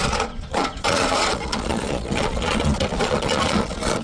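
Repeated clattering and scraping of building tools and a metal frame against gravel and concrete block: a string of short knocks and scrapes.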